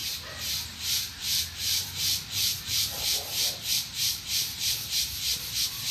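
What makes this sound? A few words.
insect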